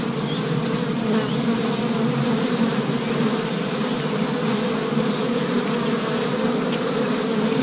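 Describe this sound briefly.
Many honey bees buzzing at a busy hive entrance as foragers fly in and out: a steady, close hum that swells and fades slightly as bees pass.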